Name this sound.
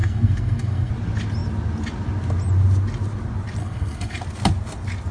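pigeon squab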